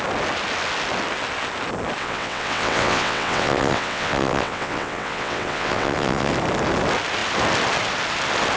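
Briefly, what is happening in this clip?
Wind rushing over the microphone of the action camera on an FPV model plane in flight.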